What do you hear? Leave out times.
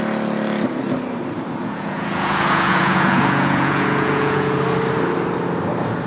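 High-performance car engines accelerating hard.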